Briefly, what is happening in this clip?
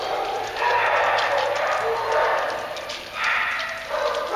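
Several dogs barking almost without pause, with a few sharp knocks scattered through.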